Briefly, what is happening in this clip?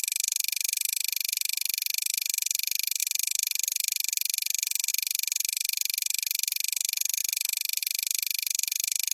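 Steady high-pitched hiss with faint steady whining tones, unchanging throughout.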